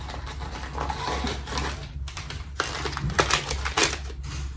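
Plastic grocery bags and packaging rustling and crinkling as items are rummaged out of a shopping bag, with scattered light clicks and knocks.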